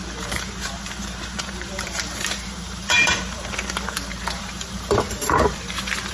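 Rustling of a butter wrapper, then a sharp knock about two and a half seconds in and two more close together near the end.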